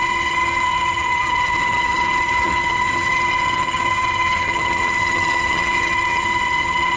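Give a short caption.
Helicopter in flight, heard from inside the cabin: a steady high-pitched turbine whine over constant engine and rotor noise.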